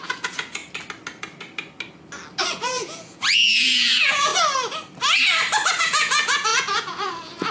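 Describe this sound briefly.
Baby laughing hard in repeated bursts of giggles and belly laughs.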